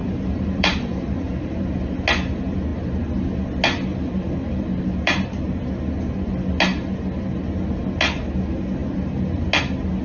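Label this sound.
metronome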